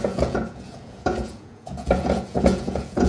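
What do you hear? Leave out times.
Spatula scraping and knocking against a metal saucepan as flour is stirred and toasted in oil for a roux, in repeated strokes that come in a few bursts with short lulls.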